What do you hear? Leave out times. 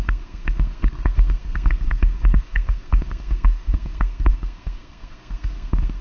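Icelandic horse's hooves striking a dirt trail in a quick, uneven run of sharp beats, heard from the saddle over a constant low rumble.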